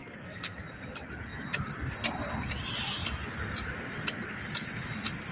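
Water trickling through a small decorative model watermill, a steady hiss with irregular sharp clicks about three times a second.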